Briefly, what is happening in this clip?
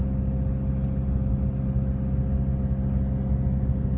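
Steady low drone of a car driving along, heard from inside the cabin.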